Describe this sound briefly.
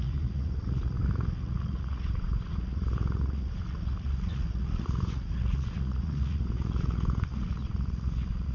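Stray cat purring steadily and close up while a hand strokes its chin and head.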